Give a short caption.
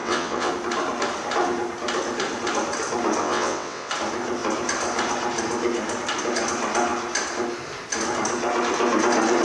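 Trumpet played in free improvisation with extended technique: held, buzzy notes with a fast flutter running through them, broken by short breaths.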